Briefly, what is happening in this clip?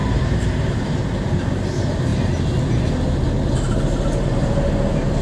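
Diesel locomotive engine rumbling steadily and growing slowly louder as the locomotive draws near on the next track.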